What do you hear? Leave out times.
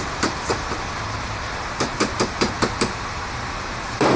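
Wire-feed (MIG) welder working on a garage door spring: a string of short sharp pops and clicks.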